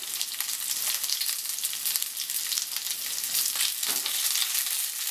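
Chicken pieces sizzling and crackling in a non-stick frying pan on a gas flame. The pan is shaken, and the meat slides and rustles across it with a louder rush at the start and again about three and a half seconds in.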